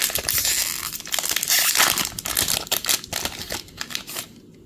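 Foil wrapper of a Topps baseball card pack being torn open and crinkled by hand, a dense crackling that is loudest about two seconds in and stops at about four and a half seconds.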